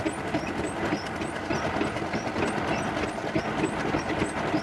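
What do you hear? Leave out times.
Sagar straight-stitch sewing machine running steadily, stitching through cotton cloth with a rhythmic clatter and light repeated ticks. The machine is set for short, dense stitches.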